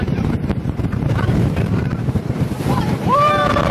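Wind buffeting the microphone over the steady rush of a speedboat running fast across open sea. About three seconds in, a person's voice calls out in a long, held cry.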